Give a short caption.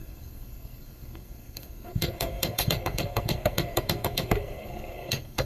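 Plastic push-buttons on a Hello Kitty KT2052P alarm clock radio clicking as they are pressed to tune the radio. Single and paired clicks come first.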